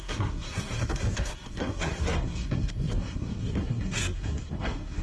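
Rustling and scraping of a protective suit's mesh veil hood rubbing against the microphone, over a low rumble of handling noise.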